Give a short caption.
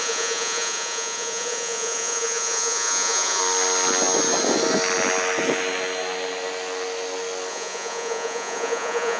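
Blade 450 electric RC helicopter flying overhead: a steady high whine from its motor and rotor.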